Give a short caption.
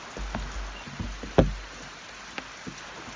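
A book being handled and set down on a wooden table: a few irregular taps and knocks with low bumps.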